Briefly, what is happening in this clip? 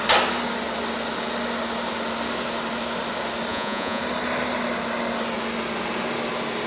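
Diesel engine of a loaded John Deere forestry forwarder running steadily with a constant hum as the machine moves along a forest track.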